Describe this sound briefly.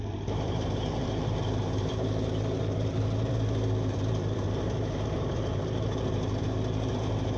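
Tractor-driven mustard thresher running: the Massey Ferguson 240's three-cylinder diesel engine runs at a steady hum under load, with the thresher's continuous mechanical rattle and whir.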